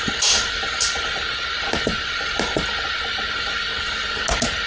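Computer mouse clicking: three pairs of quick, sharp clicks over faint room hiss, after a short soft breathy sound near the start.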